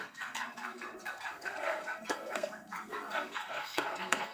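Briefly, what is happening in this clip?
Thick spinach gravy boiling in an open pan, its bubbles breaking with irregular soft pops and plops.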